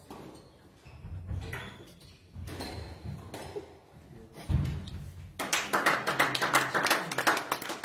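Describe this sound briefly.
Squash rally: the ball is struck by rackets and hits the walls in an irregular series of sharp knocks.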